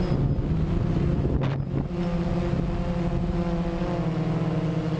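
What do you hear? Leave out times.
Multirotor drone's electric motors and propellers running, a steady buzzing hum whose pitch shifts up and down several times as the motors change speed.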